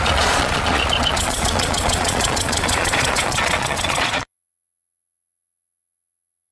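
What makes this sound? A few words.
tractor engine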